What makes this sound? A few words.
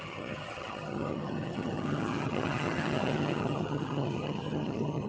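backhoe loader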